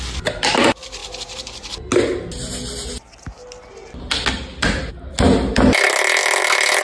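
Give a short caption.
Food being handled on a wooden cutting board.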